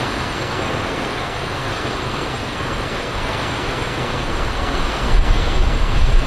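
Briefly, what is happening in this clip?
Steady rushing of water in a canal lock.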